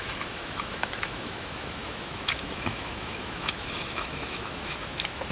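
A person chewing a mouthful of rice with the mouth open: faint wet smacks and clicks, with a cluster of sharper smacks near the end.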